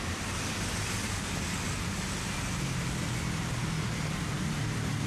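Steady city traffic noise, with a low hum that grows stronger in the second half and a brief swell of hiss about a second in.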